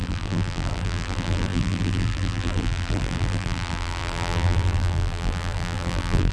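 Twin Yamaha outboard engines of a center console boat running with a steady low hum, with wind noise on the microphone over it.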